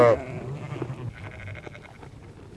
Another recording of Amy's sheep. In this recording you can hear us opening and closing the little trailer on the back of the quad bike, with hay for the sheep in it.